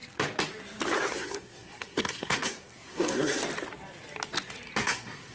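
A plastic water bottle being flipped and landing on a hard floor: three sharp double knocks, roughly two and a half seconds apart, with scuffling handling noise in between.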